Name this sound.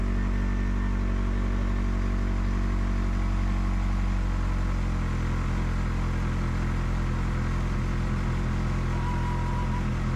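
car engine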